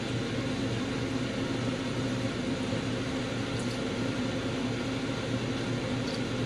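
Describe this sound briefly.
Steady mechanical hum and whir of a running motor, unchanging in pitch and level.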